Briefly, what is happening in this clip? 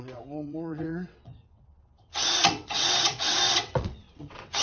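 Cordless drill boring 5/16-inch holes through a generator's thin-walled tubular frame.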